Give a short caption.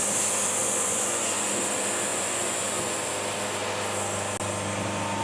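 Band sawmill running and sawing through a walnut log.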